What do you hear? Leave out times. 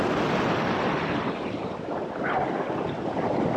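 Ocean surf washing over a rock ledge.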